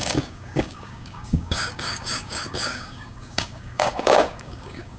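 Plush toys being handled and moved about by hand, with rubbing and rustling. A few sharp knocks come about four seconds in, the loudest near the middle of them.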